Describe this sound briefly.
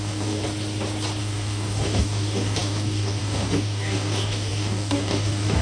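Frigidaire dishwasher running its wash cycle: a steady low hum of the wash pump motor with water spraying and sloshing inside the tub, and a few faint knocks.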